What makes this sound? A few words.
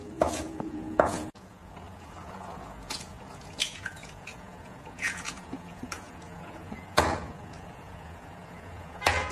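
knife chopping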